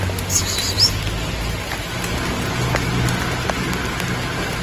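Light rain: a steady hiss with scattered drops ticking on the surface. A brief high-pitched chirp comes about a second in.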